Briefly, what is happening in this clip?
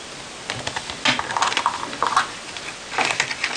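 Hard plastic gashapon capsule being handled and snapped open, with scattered sharp plastic clicks.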